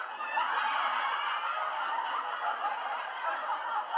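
Canned crowd laughter: many people chuckling at once, a continuous mass of laughter that starts suddenly just before.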